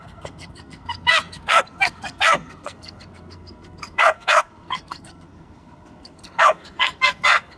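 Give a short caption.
Small dog barking.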